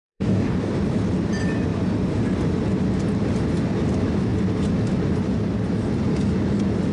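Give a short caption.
Steady drone of a Boeing 787 airliner cabin in cruise, the low rush of engines and airflow.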